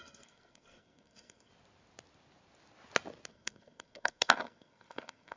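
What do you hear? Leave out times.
Wood campfire crackling with sharp, irregular pops and snaps, mixed with clinks and scrapes of a frying pan and utensils being handled over the fire.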